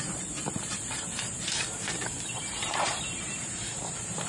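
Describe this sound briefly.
Steel spade blade being stepped into compacted gravel and dirt, with scattered crunches and scrapes of stones against the blade.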